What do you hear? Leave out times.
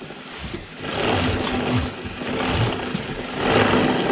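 A rag rubbing along a motorcycle's drive chain as the chain runs past, in several swells of scrubbing noise over a steady low hum.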